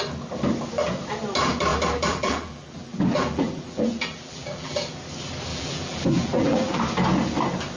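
Metal spatula stirring and scraping food frying in a pot, with a steady sizzle and repeated knocks and clinks of the utensil against the pot.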